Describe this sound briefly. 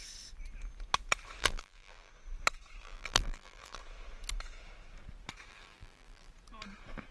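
Shotguns firing at driven pheasants.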